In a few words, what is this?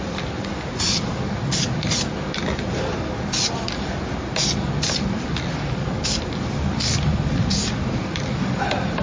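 spray can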